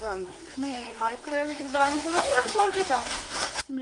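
A woman speaking, with a faint hiss behind her voice in the second half; the sound cuts off abruptly near the end.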